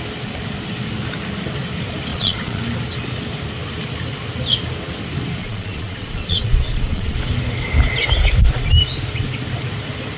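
Outdoor rural evening ambience: a steady low rumble with a few short bird chirps here and there. Two strong low thumps come about eight and a half seconds in.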